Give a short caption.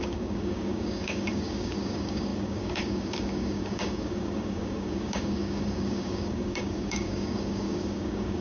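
Irregular light clicks and scrapes of a hook pick and tension tool working the pins of a pin-tumbler lock, over a faint steady hum.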